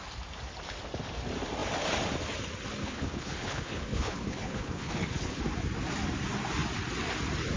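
Wind buffeting the microphone over the steady rush of choppy sea washing past a sailing catamaran under way.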